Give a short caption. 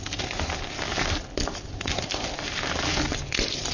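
Hands crumbling and crushing chunks of dyed green reformed gym chalk in a pile of chalk powder.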